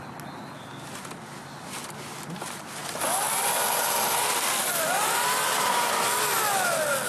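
A Christmas tree being pushed through a metal funnel tree netter, its branches scraping and squealing against the cone as the netting wraps it. The sound starts a little over two and a half seconds in, with squeals that rise and fall in pitch, and dies down near the end.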